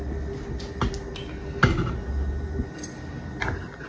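A few scattered light clicks and knocks from things being handled, the last one the sharpest, over a faint low rumble.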